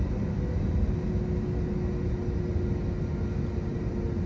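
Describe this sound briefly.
Airbus A320's IAE V2500 turbofan engines running steadily at idle, heard inside the cabin as a low rumble with a steady hum over it, while the airliner taxis and holds on the runway.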